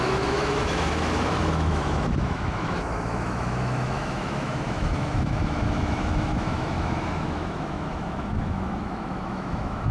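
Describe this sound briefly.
Street traffic noise at night: a steady low hum.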